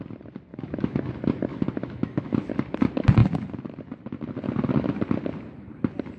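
Aerial fireworks crackling: a dense run of rapid sharp pops, heaviest around the middle and thinning out near the end.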